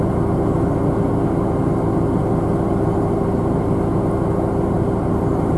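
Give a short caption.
Steady low rumble of road traffic with a droning engine hum.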